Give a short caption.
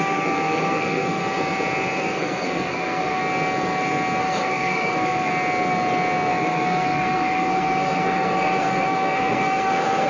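A car driving at motorway speed, heard faintly from inside the cabin.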